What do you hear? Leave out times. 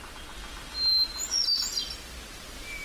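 Wild songbirds singing in a nature field recording.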